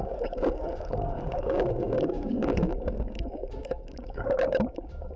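Sea water sloshing and gurgling around a diver, muffled, with scattered clicks and knocks.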